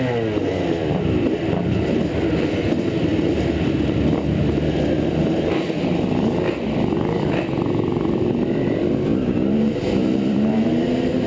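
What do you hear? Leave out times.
2003 Honda CR250R's liquid-cooled single-cylinder two-stroke engine being ridden hard, revving up and dropping back over and over as the throttle is opened and shut.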